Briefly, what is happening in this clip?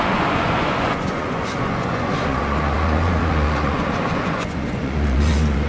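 Pickup truck driving along a paved mountain road: steady tyre, engine and wind noise heard from outside the cab.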